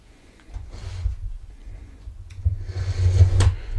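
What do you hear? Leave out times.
Cardboard shipping box being handled and opened on a wooden bench: rustling, rubbing and scraping of cardboard and packing tape over a low rumble.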